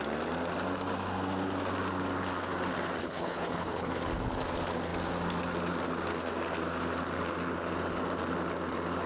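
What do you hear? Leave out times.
EGO LM2130 56-volt cordless electric lawn mower running at full speed with a steady, even hum from its blade motor. It is pushed through a deep layer of dry fallen leaves, mulching them, which adds a rushing, crunching noise over the hum.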